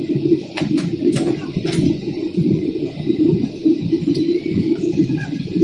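Airliner cabin noise during descent: a low rumble of the engines and airflow, with a few faint clicks about half a second in.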